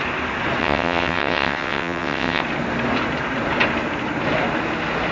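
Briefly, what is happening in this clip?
Munich M-type tram running along street track, heard from inside the car.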